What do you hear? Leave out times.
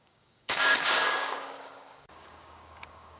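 Gunfire on steel targets.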